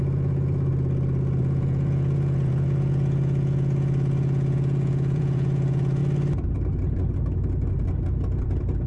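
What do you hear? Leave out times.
1968 Dodge Charger R/T's V8 engine running on a Demon carburetor.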